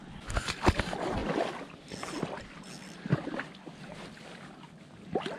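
Fishing gear being handled: a few sharp clicks and knocks with rustling between them, and a brief high hiss in the middle.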